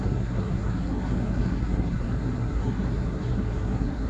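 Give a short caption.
Steady low rumble of street traffic and idling vehicles at an intersection, even in level, with no distinct bang or horn.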